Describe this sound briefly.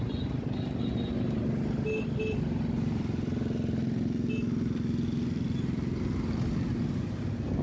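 Motor scooter traffic: small motorbike engines running steadily at low speed, with road and wind noise.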